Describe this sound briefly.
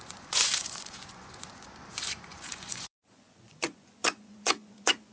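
Slime squeezed and pressed by hand: runs of sticky crackles and pops as air pockets burst.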